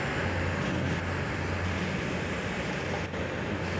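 Auckland suburban diesel multiple-unit train running steadily with a low engine hum as it moves away along the track.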